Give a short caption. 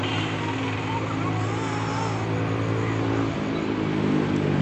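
A motor vehicle's engine running close by.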